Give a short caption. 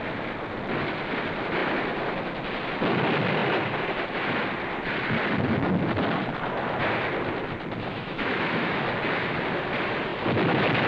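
A continuous din of battle sound.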